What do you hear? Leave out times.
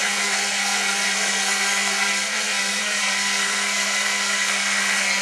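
Electric blender running steadily as it mixes a protein shake.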